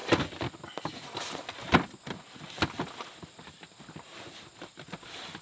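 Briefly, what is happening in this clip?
Camping gear being handled and packed: irregular knocks, clatter and rustling as sleeping bags are pushed into a plastic storage box and gear is shifted into an SUV's cargo area, about a dozen sharp knocks in all.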